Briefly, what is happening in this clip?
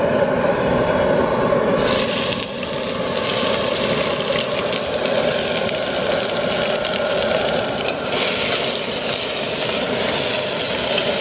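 Propane burner running steadily under a steel pot.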